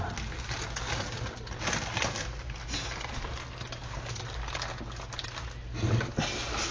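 Brown deli paper crinkling and rustling as a wrapped sandwich is unwrapped and handled, in irregular bursts of crackle.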